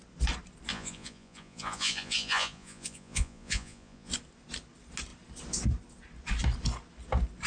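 Electric screwdriver parts being handled and fitted back into the plastic housing: irregular clicks, taps and scrapes of plastic and metal, with a few dull knocks in the second half.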